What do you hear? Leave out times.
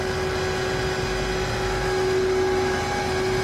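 Scania R490 crane truck running with its loader crane working: a steady hydraulic whine over the engine.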